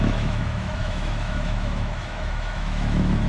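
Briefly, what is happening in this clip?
Chairlift running.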